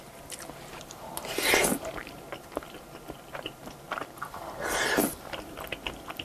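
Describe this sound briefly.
Close-miked eating sounds of creamy ribbon pasta and hamburg steak: steady wet chewing with many small mouth clicks.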